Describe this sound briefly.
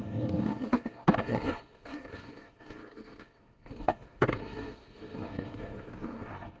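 Skateboard rolling on concrete, broken by sharp clacks of the board popping and landing, with the deck sliding along a concrete ledge in noseslides. There are several such tries.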